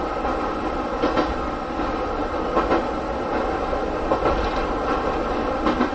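Ichibata Electric Railway 5000 series (ex-Keio 5000) electric train running, heard from inside the driver's cab: a steady running hum with the wheels clicking over rail joints in pairs about every one and a half seconds.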